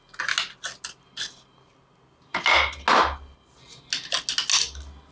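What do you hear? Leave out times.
Fine metal tweezers picking and scraping crusted rust and dirt off the underside of a diecast model truck.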